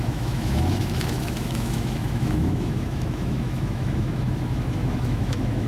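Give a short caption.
A 1968 Ford Mustang's engine idling steadily with a low, even rumble.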